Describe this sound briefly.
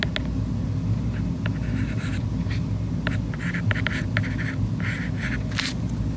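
Stylus writing on a tablet's glass screen: short scratchy strokes and light taps as letters are drawn.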